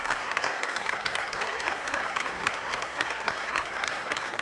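A roomful of seated audience applauding steadily, a dense patter of many hands clapping.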